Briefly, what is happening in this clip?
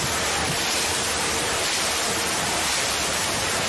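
Loud, steady hiss of static-like white noise.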